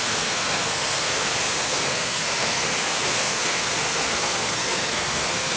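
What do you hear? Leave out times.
Plodda Falls waterfall pouring: a loud, steady, unbroken rush of falling water.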